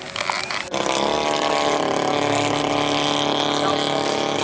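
Engine of a yellow scale Piper Cub radio-controlled model airplane running steadily at takeoff throttle as it rolls down the runway. The sound comes in suddenly about a second in.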